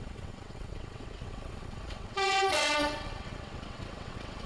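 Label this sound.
diesel locomotive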